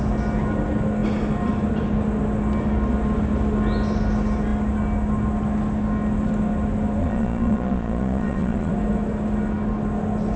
Maribor, Mestni park - multifaceted evening soundscape
amazing soundscape at Mestni park: crickets, people, distant soccer match, church bells, the hypnotic drones from the mill near Maribor station
(SD702 Audio Technica BP4025)
1 August 2012, 20:45